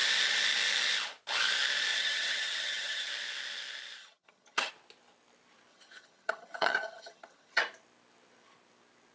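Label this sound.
food processor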